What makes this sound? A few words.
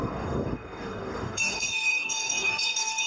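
handbell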